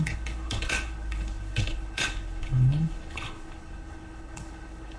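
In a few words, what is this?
computer mouse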